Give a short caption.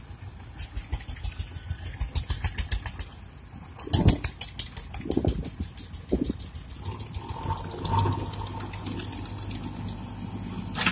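JCB backhoe loader working, its diesel engine giving a faint steady hum under repeated bursts of rapid, sharp clattering clicks.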